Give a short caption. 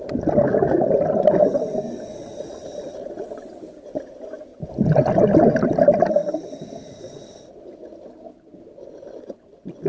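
Scuba diver breathing through a regulator underwater.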